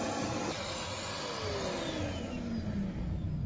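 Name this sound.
vacuum cleaner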